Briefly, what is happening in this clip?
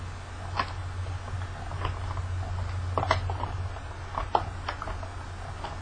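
Scattered clicks and scrapes of a pen poking and prying at a phone case's cardboard-and-plastic packaging to open it.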